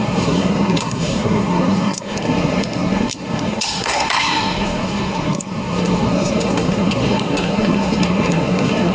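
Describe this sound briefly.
Socket wrench clicking and metal tools clinking as a bolt on a car's radiator fan shroud is undone.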